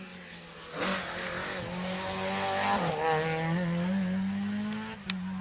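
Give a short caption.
Mk2 Ford Escort rally car approaching and passing flat out, its engine revving hard.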